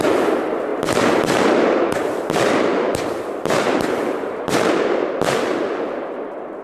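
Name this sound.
firework battery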